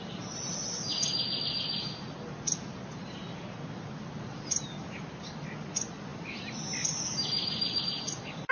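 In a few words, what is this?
dog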